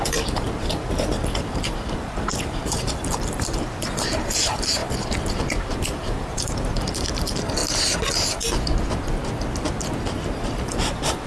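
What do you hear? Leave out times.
Close-miked chewing and slurping of instant noodles in spicy laksa broth: a steady run of wet mouth clicks and smacks.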